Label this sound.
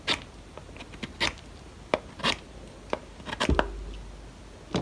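knife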